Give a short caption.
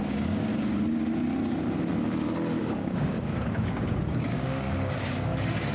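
Engines of several demolition derby cars and vans running and revving together, their pitches rising and falling as they accelerate and ram one another.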